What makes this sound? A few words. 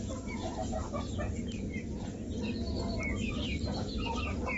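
chicken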